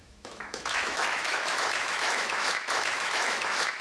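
Audience applauding. It starts with a few scattered claps about half a second in and swells within a second into full, steady applause.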